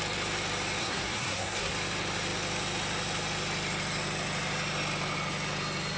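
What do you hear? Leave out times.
Small vintage tractor's engine running steadily as it pulls a cultivator through the corn rows, a low, even drone.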